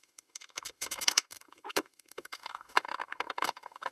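Wrench working the hex bolts of a metal floor bracket: a run of quick, irregular clicks and light metallic rattles, thickest about a second in and again around three seconds in, with a sharp click near the end.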